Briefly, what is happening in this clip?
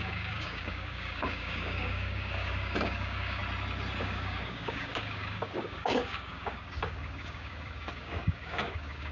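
Knocks and clatter of a plastic backpack sprayer being lifted onto the back and adjusted.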